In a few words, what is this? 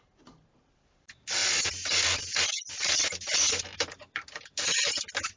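drill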